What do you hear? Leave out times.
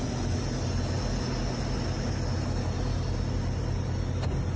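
Semi truck's diesel engine idling with a steady low hum, with a few sharp knocks scattered through.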